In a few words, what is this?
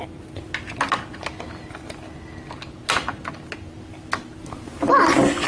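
plastic toy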